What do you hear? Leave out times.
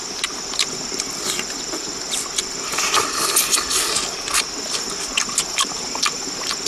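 A steady high drone of insects, with frequent sharp clicks and bursts of rustling from hands and mouths at work on a grilled fish laid on banana leaves.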